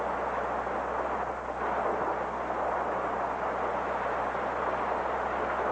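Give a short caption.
Boat under way at sea.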